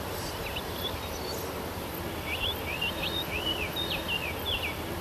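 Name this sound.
bird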